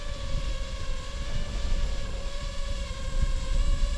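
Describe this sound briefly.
Five-inch FPV quadcopter's motors and propellers whining at a fairly steady pitch that wavers slightly, over a low rumble, heard from the camera on the drone itself.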